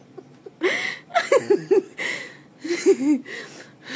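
A person laughing hard in a string of breathy bursts, about five of them, starting about a second in, with short voiced squeals between.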